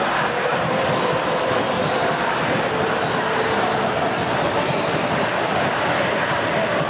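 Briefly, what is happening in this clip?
Large football-stadium crowd chanting and singing together, a steady, dense roar of many voices with drawn-out sung notes that rise and fall slightly.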